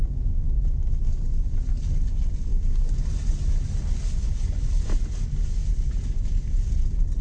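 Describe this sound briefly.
Cabin noise of a Tata Tiago hatchback driving on a rough, wet dirt track: a steady low rumble of engine and tyres, with hiss that rises and falls now and then.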